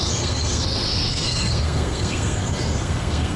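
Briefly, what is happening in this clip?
Outdoor ambience: a steady low rumble under many short, high bird chirps and calls.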